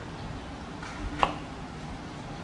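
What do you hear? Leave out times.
Kitchen knife slicing through small round green eggplants and knocking on a wooden chopping board.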